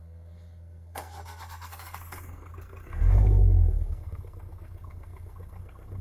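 Vehicle engines working under load as a pickup tows a small car uphill on a dirt track: a harsh, rapidly pulsing rev starting about half a second in, then a loud low rumble around two and a half seconds in, settling back to a lower engine hum.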